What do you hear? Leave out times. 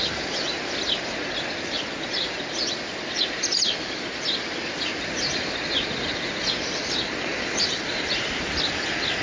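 Outdoor ambience: small birds chirping often and irregularly over a steady background hiss.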